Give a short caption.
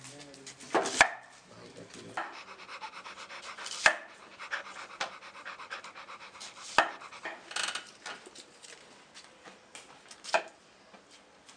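A large knife chopping onions on a wooden cutting board.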